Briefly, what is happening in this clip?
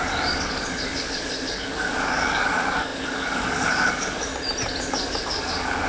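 Small songbirds singing in the background, two short trilled phrases, over a steady low rumble.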